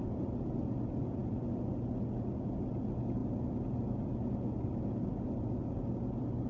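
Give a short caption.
Steady road noise heard inside a vehicle's cab at highway speed: Treadwright Warden 265/75R16 tires running on a snow-covered road, with a steady low hum from the tires and drivetrain.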